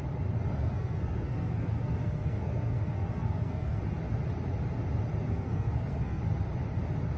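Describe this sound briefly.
Steady low rumble of a car's engine and road noise heard from inside the cabin while driving.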